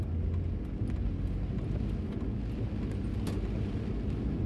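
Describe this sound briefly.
Steady low rumble of a car driving slowly on wet pavement, engine and tyre noise heard from inside the cabin, with a few scattered light ticks.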